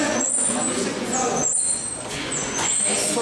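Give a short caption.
Voices talking over a steady background noise, with a few sharp knocks.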